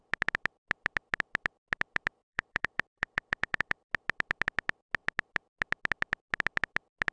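Simulated phone keyboard typing sound: rapid, irregular clicks with a slight beep to each, several a second, as a message is typed out letter by letter.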